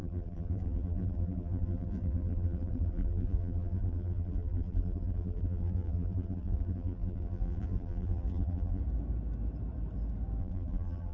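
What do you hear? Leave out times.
Airliner cabin noise during the landing rollout: a loud, steady low rumble from the runway and the engines, heard from inside the cabin.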